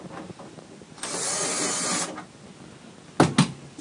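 Cordless drill/driver running for about a second to loosen the hose clamp on a foil dryer vent duct, followed by a short, louder clatter of the clamp and duct being handled near the end.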